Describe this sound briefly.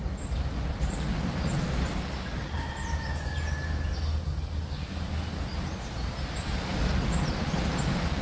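Low background ambience with a hiss that swells and fades several times, and faint, scattered high bird chirps.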